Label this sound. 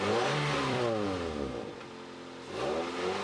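car exhaust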